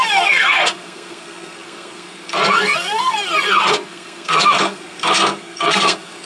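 CNC router's stepper motors jogging the axes: two moves of about a second each, the whine rising in pitch as the axis speeds up and falling as it slows, then three short stepping bursts as the bit is jogged down toward the touch plate for setting Z height.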